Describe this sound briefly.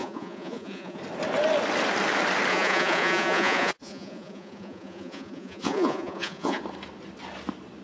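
Tennis balls struck by rackets on a clay court, single sharp hits.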